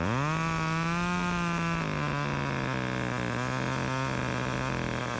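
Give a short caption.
Two-stroke chainsaw revved up and down repeatedly, held at speed between revs while cutting into the limb.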